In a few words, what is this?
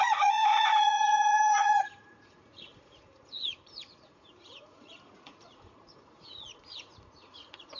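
rooster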